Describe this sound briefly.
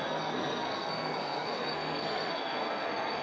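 Deutsche Reichsbahn electric locomotive rolling slowly past, its steel wheels squealing in high, drawn-out tones over the steady running noise of the train.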